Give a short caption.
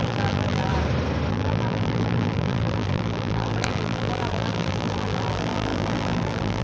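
Nissan Diesel truck's diesel engine idling steadily, a low even hum.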